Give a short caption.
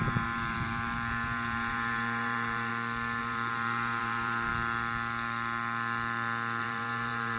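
Small two-stroke engine of a backpack motorized mist blower running at steady high speed, an even, unchanging whine.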